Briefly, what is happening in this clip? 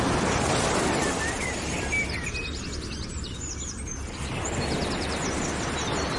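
Outdoor nature ambience: birds chirping over a rushing noise that swells and fades.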